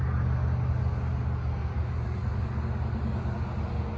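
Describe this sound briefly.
Distant engine running with a steady low hum over a hiss of outdoor noise.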